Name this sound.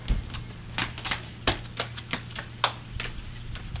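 knocking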